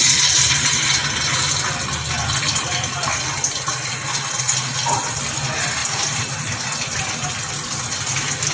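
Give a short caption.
Semolina and wheat-flour batter deep-frying in hot oil in a kadai as halka tatlisi dough is piped in: a steady sizzle with faint crackles, starting suddenly as the first dough hits the oil.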